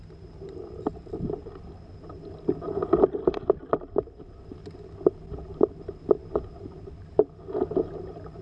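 Irregular knocks and water sloshing against the plastic hull of a Hobie Revo 16 fishing kayak as a fish is fought from it, over a steady low hum.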